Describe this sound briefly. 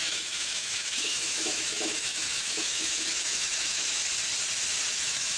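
Chili sambal with mackerel sizzling steadily in a wok while a spatula stirs it, with a few knocks and scrapes of the spatula against the pan.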